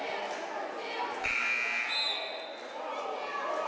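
Gymnasium scoreboard horn sounding once, about one and a half seconds in, for under a second, signalling a substitution during a stoppage in play. Crowd chatter runs underneath.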